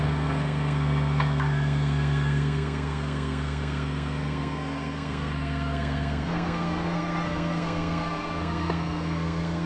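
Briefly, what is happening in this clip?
Echo CS-590 chainsaw cutting through a log, its engine pitch dipping and rising as the chain loads in the cut.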